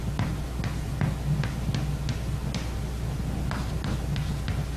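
Chalk writing on a chalkboard: a quick, irregular series of sharp ticks and taps as the chalk strikes and leaves the board, about three a second, with a short pause in the middle.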